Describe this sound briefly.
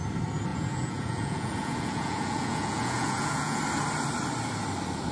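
Model jet turbine engine running.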